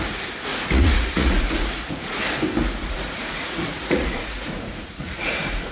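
Two grapplers' bodies and bare feet thudding and scuffing on foam mats as they scramble, with gi cloth rustling. The two heaviest thuds come right at the start and about half a second in, followed by lighter knocks.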